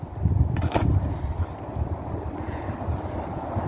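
Wind buffeting the phone's microphone, a steady low rumble, with one short sharp crackle about a second in.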